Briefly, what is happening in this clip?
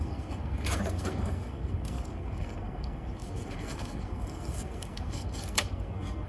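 Rubber serpentine belt being slid off the crankshaft pulley by hand.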